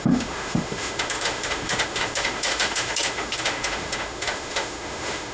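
Rummaging: a single knock about half a second in, then a run of light clicks and taps as small objects are handled and moved around, thinning out and fading.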